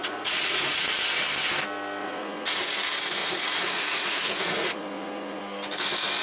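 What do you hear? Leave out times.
Hand tools working on steel: a spanner tightening the axle bolt of a nail-studded log roller, with scattered clicks, scrapes and one sharp metal click.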